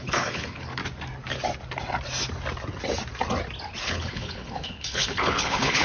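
Dogs eating fast from handed-out snacks, with irregular wet chewing and smacking clicks, over a low steady hum.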